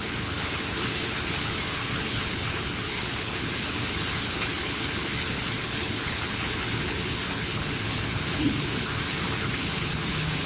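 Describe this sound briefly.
Steady sizzling hiss from tomato, onion and ginger frying in a wok as pieces of raw fish are laid in, with a few light knocks.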